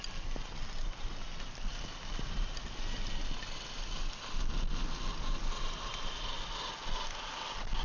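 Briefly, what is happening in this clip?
Wind buffeting the microphone in heavy gusts, a loud low rumble throughout.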